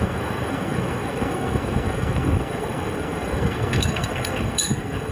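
A metal spoon clinking against a glass bowl while stirring honey into aloe vera gel: a run of sharp, ringing clinks starting about three and a half seconds in. Under it runs a steady low background rumble.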